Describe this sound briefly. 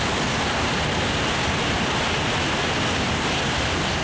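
E5 series Shinkansen bullet train passing through the station at speed.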